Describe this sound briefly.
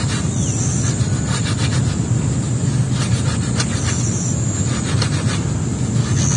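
Hand-washing dishes: a scouring pad rubbed over stainless-steel bowls in soapy water, in several short runs of quick scrubbing strokes.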